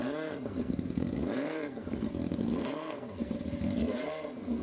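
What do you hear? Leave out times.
Supercharged, methanol-fed 1988 Honda CBR250R four-cylinder engine running.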